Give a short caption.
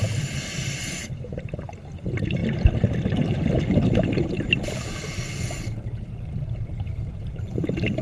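Scuba diver breathing through a regulator underwater.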